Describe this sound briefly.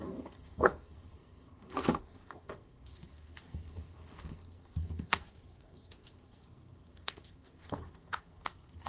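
A deck of affirmation cards being shuffled and handled by hand over a cloth-covered table: scattered soft riffles and taps, with four louder bursts of shuffling spread through.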